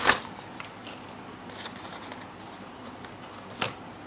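Plastic courier packaging crinkling as it is handled and opened: two short crinkles right at the start, then quieter handling with one small click near the end.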